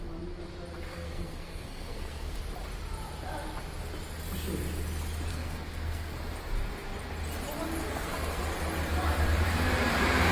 tunneltje station de Vink
station de Vink, aankomst sprinter
trainstation de Vink, arrival stoptrain
Voorschoten, The Netherlands